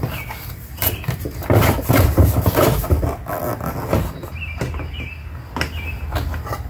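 Irregular metallic clicks and knocks of a wrench working the outside mirror's mounting nuts inside the door frame, busiest from about one to four seconds in. Faint bird chirps in the background.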